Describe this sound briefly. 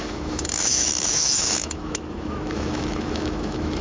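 Spinning fishing reel working under a squid's pull: a few sharp ticks.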